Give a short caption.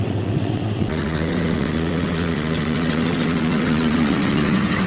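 Diesel engine of a crash-damaged Hino truck running steadily.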